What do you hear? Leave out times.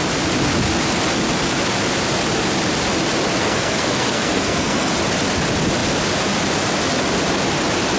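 Waterfall pouring down between rock walls into white-water rapids: a steady, unbroken rush of falling and churning water.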